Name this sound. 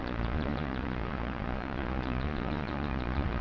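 fishing reel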